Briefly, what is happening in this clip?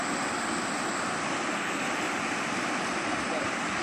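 Water gushing out of a concrete culvert pipe and churning into a canal: a loud, steady rushing noise.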